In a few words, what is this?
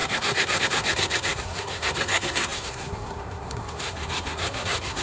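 hand saw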